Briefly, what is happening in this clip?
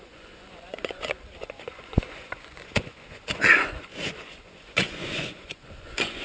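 An ice axe being planted into snow and crampons scraping on rock, giving scattered knocks and scrapes, over the climber's breathing as he works up mixed ground.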